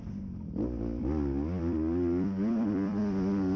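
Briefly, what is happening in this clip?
Honda CRF250R motocross bike's four-stroke single-cylinder engine revving hard through the gears, its pitch climbing and dropping back over and over as the throttle is opened and shut, with a few brief throttle-offs. Heard from the rider's helmet.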